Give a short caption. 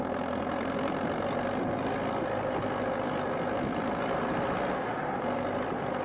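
Zetor Crystal 10145 Turbo tractor's turbocharged diesel engine running hard, pulling a loaded trailer through deep mud.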